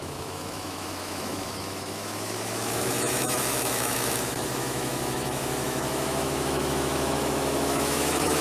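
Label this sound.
paramotor engine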